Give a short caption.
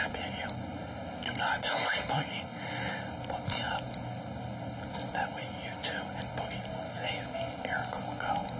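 Whispered talk from a man, too low for the words to come through, over a steady hiss. A few small clicks.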